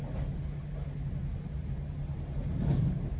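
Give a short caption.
Inside a GO Transit bilevel passenger coach running at speed.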